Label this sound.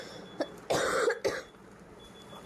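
cough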